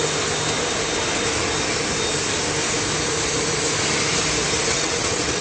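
Commercial hot-air popcorn production line machinery running: a steady, even rush of noise with a constant low hum underneath.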